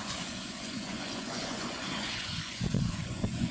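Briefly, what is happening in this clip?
Wind buffeting the microphone in irregular gusts, a low rumble that swells and drops over a steady high hiss.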